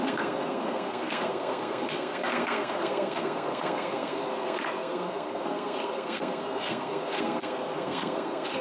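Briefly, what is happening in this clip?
Large knife chopping a pile of leafy greens on a round wooden chopping block.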